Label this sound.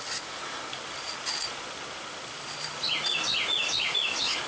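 bird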